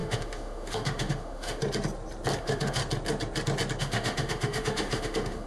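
Ulu knife rocking quickly on a plastic chopping bowl, mincing nuts: a fast, even run of small taps of the blade on the board, with a few louder knocks, the loudest near the end.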